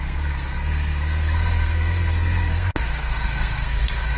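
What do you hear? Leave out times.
Suzuki GS150 motorcycle's single-cylinder four-stroke engine running steadily while riding over a rough, rocky dirt track, with scattered sharp clicks and knocks over the engine sound.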